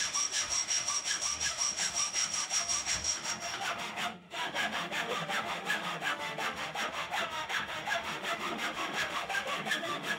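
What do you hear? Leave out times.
Hacksaw sawing with fast, even back-and-forth strokes.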